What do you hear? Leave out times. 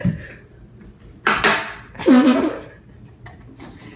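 A few knocks and clinks of kitchen containers being handled.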